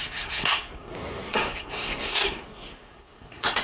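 Kitchen knife slicing excess fat off a raw porterhouse steak, the blade rasping through the fat and onto the cutting board in about four short strokes with pauses between them.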